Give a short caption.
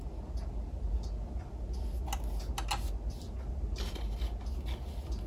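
Small plastic toy pieces clicking and tapping against a plastic playset as they are handled and set in place.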